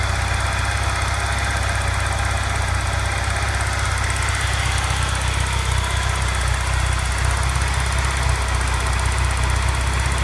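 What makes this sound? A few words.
car engine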